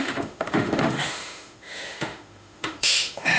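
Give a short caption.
Grey plastic PVC pipe fittings being twisted together by hand and set down on a wooden tabletop: a string of light clicks, taps and scrapes.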